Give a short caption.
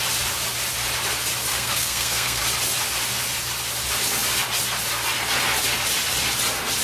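Hose-type pet grooming blow dryer running steadily, a loud rushing hiss of air blown over a puppy's coat, with a steady low motor hum underneath.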